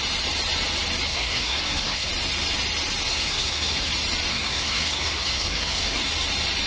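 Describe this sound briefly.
Sawmill band saw running steadily, its blade cutting lengthwise through a teak log, a constant machine noise with a low hum and a faint steady whine.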